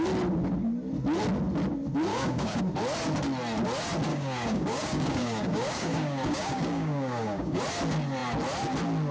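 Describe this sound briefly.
Lamborghini Aventador LP700-4's 6.5-litre V12 being blipped over and over.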